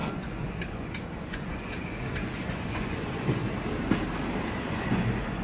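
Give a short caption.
Locomotive-hauled train rolling slowly over rail joints and points: irregular wheel clicks and knocks over a steady rumble.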